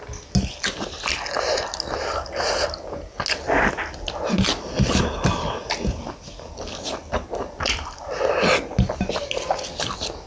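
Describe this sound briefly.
Close-up chewing with wet, irregular lip smacks and mouth clicks as a person eats rice and curry by hand.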